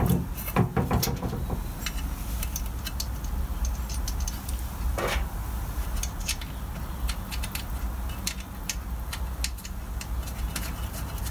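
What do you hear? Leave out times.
Light metallic clicks and taps of star washers and nuts being fitted by hand onto the studs of a Citroën 2CV stub axle and drum brake backing plate, with a few louder knocks, over a steady low hum.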